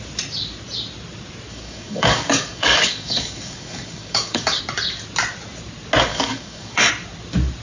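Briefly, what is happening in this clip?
Scattered sharp clicks and knocks of a measuring cup knocking against a food processor's bowl as crunchy peanut butter is scooped in.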